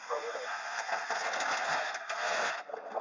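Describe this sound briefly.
Voices talking over a loud rushing noise, sounding harsh and distorted like a radio.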